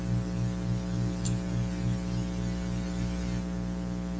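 Steady low electrical mains hum with a slight regular pulsing, and one faint click about one and a half seconds in.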